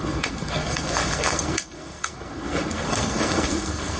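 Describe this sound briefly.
German wirehaired pointer puppies scrambling on concrete after a rabbit-fur lure on a line.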